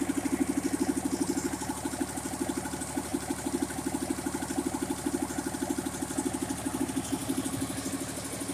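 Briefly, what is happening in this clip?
2005 Cummins ISC-285 8.3-litre inline-six diesel engine running steadily during its test run, a fast, even diesel clatter. It gets slightly quieter in the later part.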